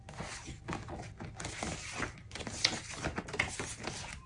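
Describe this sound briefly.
Tarot cards being handled: quiet, irregular slides, rustles and taps of card stock.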